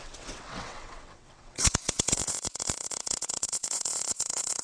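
MIG welding arc striking about two seconds in, then crackling and sputtering fast and steadily as a bead is run on thin 16-gauge square tubing. The welder says it burnt through, with the wire speed set too low.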